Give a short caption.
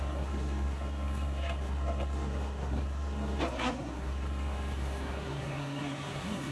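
Diesel engines of an excavator and a dump truck running steadily.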